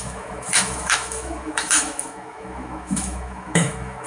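A few sharp clicks and taps from a seasoning shaker container being handled over the plate, irregularly spaced. The loudest come under a second in and just before two seconds in.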